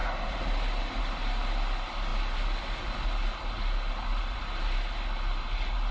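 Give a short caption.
Car running at speed, its engine mostly buried under steady wind rushing over a camera mounted outside on the bodywork.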